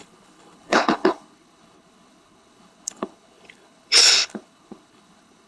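A few light clicks and knocks of a plastic toy figure being handled and lifted off a plastic toy bed, three in quick succession about a second in and two fainter ones around three seconds. A short breathy burst just after four seconds.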